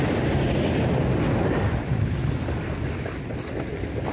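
Sea surf washing onto a pebble beach, with wind buffeting the microphone; the surf swells louder near the end.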